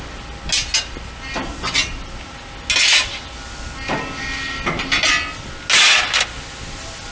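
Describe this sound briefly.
Press brake bending sheet-metal parts: a steady low machine hum under repeated metallic clanks and knocks as the parts are handled and bent.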